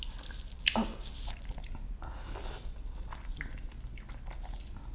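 Close-miked eating: a sharp mouth sound about a second in as a spoonful of rice in coconut soup goes into the mouth, then soft, wet chewing with small irregular clicks.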